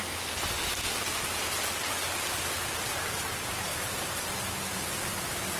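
Steady patter of falling water, rain-like, with scattered light ticks over a low steady hum.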